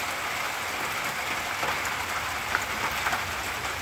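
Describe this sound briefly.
Steady rain falling during a thunderstorm.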